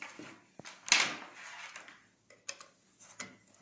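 Clicks and short scrapes of 5.5 mm DC barrel plugs being pushed into the mini miner's boards and their power cables being handled, with the loudest scrape about a second in and sharp clicks near the end.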